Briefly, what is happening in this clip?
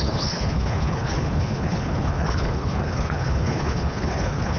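Outdoor summer ambience: a steady high-pitched insect drone.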